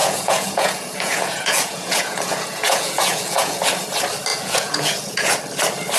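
A spatula stirring and scraping thick gajar halwa (cooked-down grated carrots) around a large metal pot, in irregular strokes about two a second, over a light sizzle from the hot pot.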